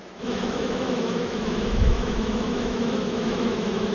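A mass of honey bees buzzing steadily, a low droning hum of many wings, starting suddenly about half a second in. A brief low thump comes about two seconds in.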